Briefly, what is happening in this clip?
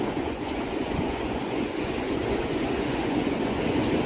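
Surf washing onto a sandy beach, mixed with wind rumbling on the microphone; the wash swells and eases slowly.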